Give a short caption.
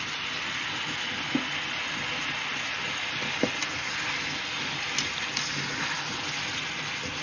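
Lamb pieces and chopped onion sizzling in hot oil in a pot, stirred with a spoon that knocks against the pot now and then in short clicks.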